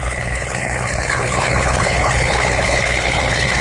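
Three-cylinder diesel tractor engines, a Ford 3610 and a Massey Ferguson 240, running hard with a steady low engine note while hauling a heavily loaded straw trolley.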